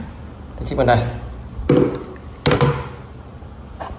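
Two sharp knocks a little under a second apart, the loudest sounds here, with a short spoken word just before them.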